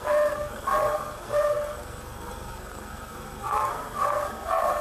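A dog barking: three short barks, a pause of about two seconds, then three more.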